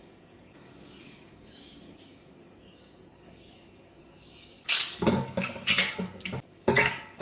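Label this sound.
handling noise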